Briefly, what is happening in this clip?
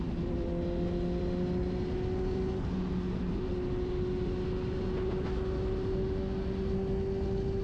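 Suzuki GSX-R1000's inline-four engine running at a steady cruise.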